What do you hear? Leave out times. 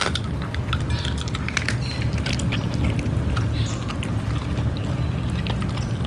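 Siberian Husky chewing and biting raw chicken: scattered sharp crunches and wet bites in short clusters.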